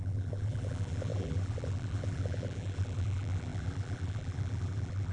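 A car engine idling steadily with a constant low hum, with faint voices in the background.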